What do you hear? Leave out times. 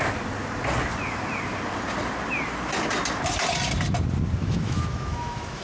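Stainless-steel panels, latches and fittings of a kei-truck food stall being opened and set up.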